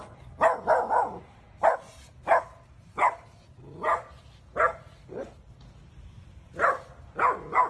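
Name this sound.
dog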